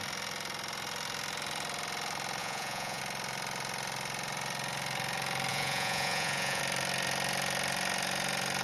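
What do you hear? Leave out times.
Toy live steam engine of a 1937 Doll No. 348 steam plant, a single-cylinder horizontal engine, running steadily on steam with a hiss, growing louder through the stretch.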